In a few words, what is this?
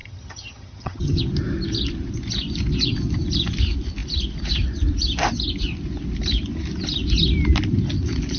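bird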